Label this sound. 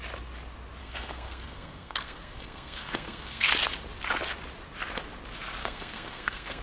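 footsteps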